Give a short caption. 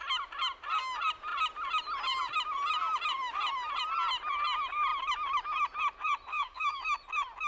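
A flock of seagulls calling, many rapid overlapping squawks.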